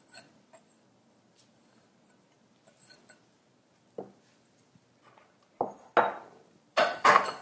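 A wire whisk working flour into batter in a glass mixing bowl. Faint light clicks at first, then a few louder strokes of the whisk scraping and knocking against the glass in the last couple of seconds.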